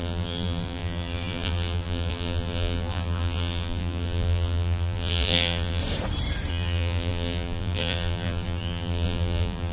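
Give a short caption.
Insects singing in a steady, high, continuous trill.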